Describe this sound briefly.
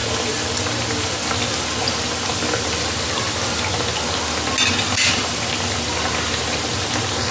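Kachoris deep-frying in hot oil in an iron kadai, with a steady sizzle. A slotted metal spoon clicks and scrapes against the pan a few times.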